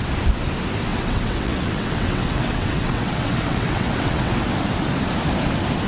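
Wind buffeting the microphone over the rushing wash of surf breaking on shoreline rocks: a steady, deep, noisy roar with no let-up.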